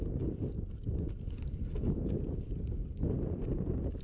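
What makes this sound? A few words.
climbing spurs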